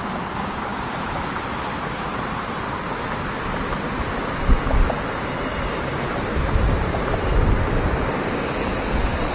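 Distant steady noise of an Airbus A350-900 jet airliner on final approach. From about halfway through, wind gusts buffet the microphone.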